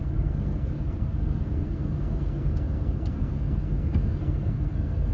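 Steady engine and road rumble inside the cabin of a moving car.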